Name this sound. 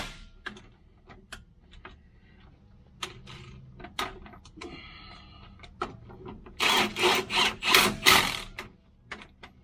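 cordless tool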